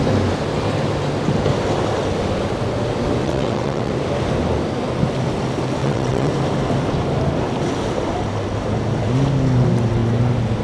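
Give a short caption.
Outboard motors on center-console boats running through rough inlet water, the engine note rising and falling, over the wash of waves and spray and wind rumbling on the microphone.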